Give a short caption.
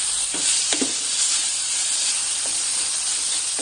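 Sliced button mushrooms and onion sizzling in butter in a metal pot, stirred with a wooden spoon that knocks and scrapes against the pot at irregular moments. The mushrooms are being sautéed until they brown and darken.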